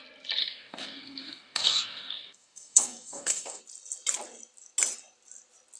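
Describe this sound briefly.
Raw chicken pieces being tossed with a spoon in a stainless-steel bowl: a quick, irregular run of wet smacks and scrapes of the spoon on the metal.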